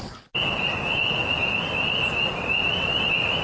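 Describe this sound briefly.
Outdoor nature ambience.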